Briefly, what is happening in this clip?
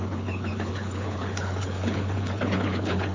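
John Deere 200LC excavator's diesel engine running steadily close by, with scattered knocks and clanks over it.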